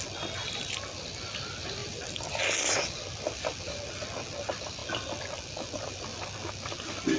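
Wet chewing and mouth smacking of rice and dal eaten by hand, with soft squelches of fingers mixing the rice. There is one louder slurp about two and a half seconds in and a short gulp near the end.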